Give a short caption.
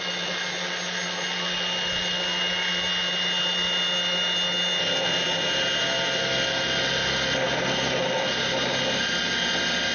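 Low-speed, water-cooled abrasive cut-off saw for stainless steel starting up.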